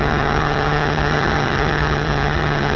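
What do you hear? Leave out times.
Kubota M6040SU tractor's four-cylinder diesel engine running steadily under load, pulling a trailer loaded with rice sacks through mud.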